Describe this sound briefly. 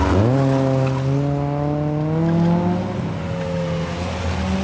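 Several fourth-generation Honda Accords drive one after another past on a winding mountain road, growing steadily louder as they approach. Their engines rev up and down through the bend.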